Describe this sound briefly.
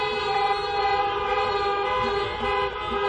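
Several car horns held down together in a continuous chorus of steady tones, a honking protest by a slow-moving caravan of cars, with engine and traffic noise beneath.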